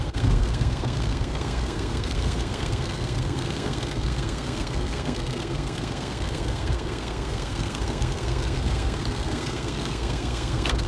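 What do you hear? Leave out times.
Heavy rain drumming on a car's windscreen and roof, heard from inside the moving car, over the low rumble of the engine and tyres on the wet road.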